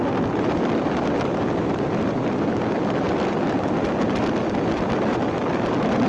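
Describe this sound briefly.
Vespa PX scooter fitted with a Suzuki Nex automatic four-stroke engine pulling away and accelerating.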